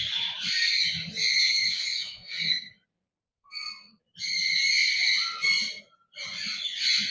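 Parrots calling, high-pitched screeches in bursts of a second or two with short pauses between them.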